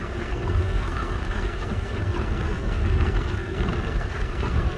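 Steady low rumble of engine and road noise from a moving car, with no distinct events.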